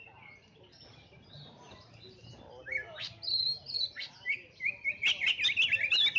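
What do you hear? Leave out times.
Caged cucak ijo (green leafbirds) singing.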